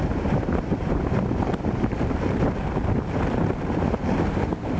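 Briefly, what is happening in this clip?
Wind buffeting the camera's microphone.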